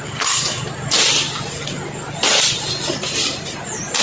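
A long-handled weeding blade swung through weeds and grass: four swishing cuts at uneven intervals, the first the sharpest and loudest.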